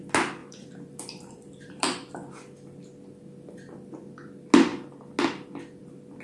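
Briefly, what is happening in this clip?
Close-up mouth sounds of a person chewing soft cream-covered cake: irregular wet smacks and clicks.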